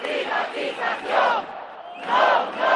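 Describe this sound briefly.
A large crowd of demonstrators chanting a slogan in unison.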